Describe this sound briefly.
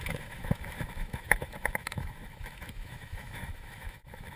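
Mountain bike riding over a stony gravel trail, picked up by a GoPro on the rider: tyres crunching on loose stones, the bike rattling and knocking over bumps, with wind on the microphone.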